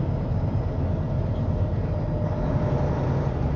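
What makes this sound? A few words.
truck engine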